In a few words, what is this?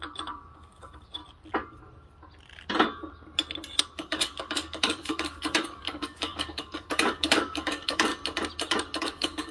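metal tapping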